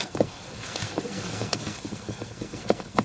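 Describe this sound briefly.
Scattered plastic clicks, taps and rustling as hands work a wiring-harness connector and plastic trim behind a car's rearview mirror.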